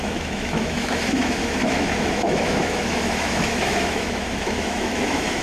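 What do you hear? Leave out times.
Excavator at work across the riverbed: a steady diesel engine drone with a low hum.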